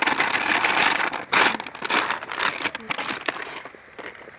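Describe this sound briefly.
Kitchen scraps (tea bags, peelings, salad greens) being tipped and shaken out of a scrap bucket onto a compost heap: rustling and crinkling.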